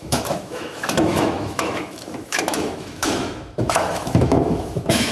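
Irregular knocks and scrapes of tile-laying work, with tools and tiles being handled on the floor.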